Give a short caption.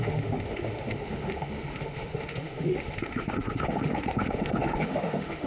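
Scuba diver breathing through a regulator underwater.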